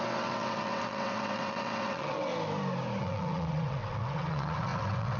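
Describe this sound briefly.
Detroit Diesel 6-71 two-stroke inline-six diesel running on a test stand.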